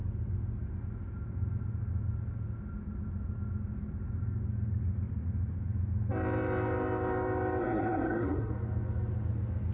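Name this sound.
train horn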